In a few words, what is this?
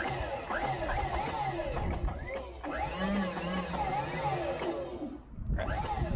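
hoist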